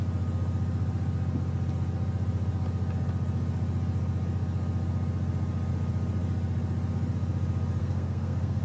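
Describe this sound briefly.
A fishing boat's engine running with a steady low drone.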